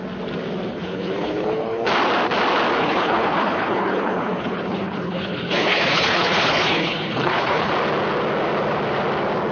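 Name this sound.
aircraft engine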